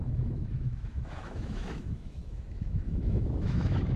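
Wind buffeting the microphone of a camera worn during a fast downhill ski or snowboard run, a steady low rumble. Twice, about a second in and again near the end, there is a swishing scrape of edges carving through the snow.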